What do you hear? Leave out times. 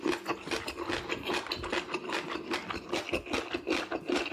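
Close-miked eating sounds: rapid, wet chewing clicks and mouth smacks as spicy stir-fried squid, pork and noodles are chewed, with occasional slurps.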